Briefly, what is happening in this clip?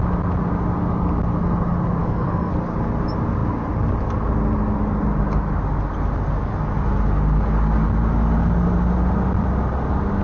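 Car engine and tyre noise heard from inside the cabin while driving in traffic.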